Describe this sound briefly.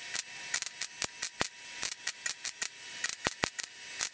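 Wire-feed welder arc crackling and spitting with many sharp pops over a steady hiss, welding up stress cracks in a steel seat pan.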